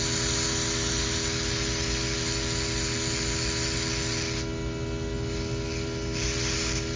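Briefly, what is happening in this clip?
Luminess Air airbrush makeup system spraying eyeshadow: the compressor hums steadily while the airbrush gives a soft hiss.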